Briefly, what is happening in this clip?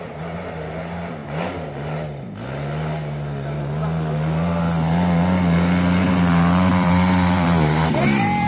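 Dirt bike engine labouring up a steep dirt hill climb.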